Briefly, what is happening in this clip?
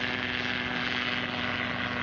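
An engine passing by.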